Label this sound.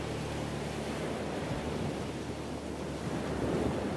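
motorboat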